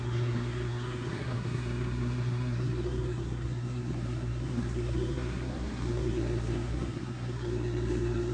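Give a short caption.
Diesel engine of a Hitachi Zaxis long-reach excavator on a floating pontoon, running steadily under working load as the boom and bucket dig and lift river mud, with slight shifts in level.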